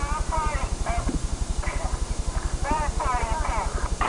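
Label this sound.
recording hum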